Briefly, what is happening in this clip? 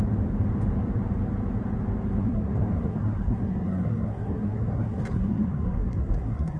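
Steady in-cabin driving noise of a 2016 Cadillac Escalade ESV at road speed: a low tyre and road rumble with a constant drone from the drivetrain.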